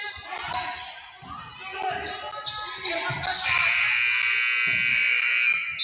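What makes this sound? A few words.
buzzer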